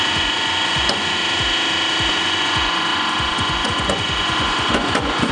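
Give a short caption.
Hydraulic press crushing a brass padlock.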